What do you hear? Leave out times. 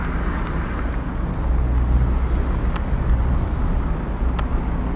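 Traffic noise heard from a road bike riding between lanes of jammed cars: a steady low rumble of car engines and tyres, with a few faint clicks.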